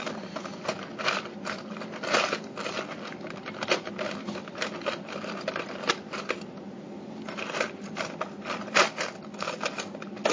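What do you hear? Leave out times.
Plastic Lego bricks clicking and clattering as they are handled and pressed together.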